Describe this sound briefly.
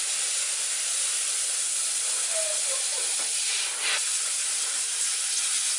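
Plasma cutter cutting through rusted sheet steel: a steady, unbroken hiss of the arc and air jet, with a few faint crackles.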